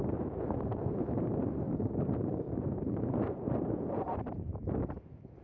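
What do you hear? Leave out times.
Wind buffeting a handheld phone's microphone in irregular low gusts. It is strong for most of the time.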